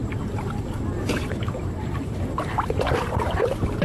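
Shallow floodwater sloshing and splashing as a person wades and lifts a dripping fishing net out of it. There is one sharp splash about a second in and a busier run of splashes and knocks in the second half.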